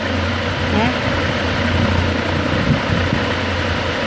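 Steady low mechanical hum with an even hiss over it, constant throughout, with a brief faint vocal sound about a second in.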